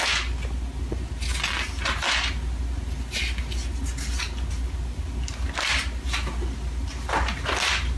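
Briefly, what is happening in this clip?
Magazine pages being turned and handled: about eight short papery swishes and rustles, irregularly spaced, over a low steady room hum.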